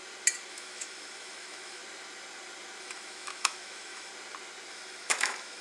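A few sharp light clicks and taps of a small screwdriver and a computer mouse's plastic shell being handled while its case screw is done up: one about half a second in, two or three more near four seconds, and a short cluster of knocks just before the end, over steady hiss.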